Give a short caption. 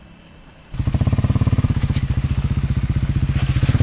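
Kawasaki KLX250S dirt bike's single-cylinder four-stroke engine with an FMF exhaust, running at low speed with a fast, even pulsing beat.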